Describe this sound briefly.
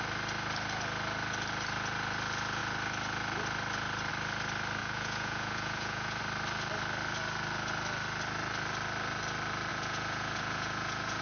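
Diesel engine driving a water pump, running at a steady speed under load, with the spray of the sprinkler guns hissing over it.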